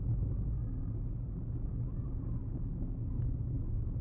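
Steady low rumble of a car driving at road speed, heard from inside the cabin: engine and tyre noise of a Maruti Suzuki WagonR.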